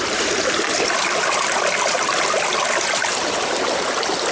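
Small rocky mountain creek babbling and trickling over stones, a steady splashing.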